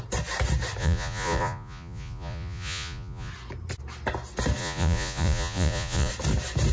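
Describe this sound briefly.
A wooden rolling pin rolling out a coiled paratha dough on a granite countertop.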